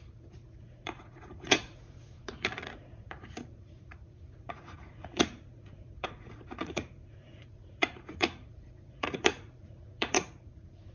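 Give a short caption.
Hands opening toy packaging.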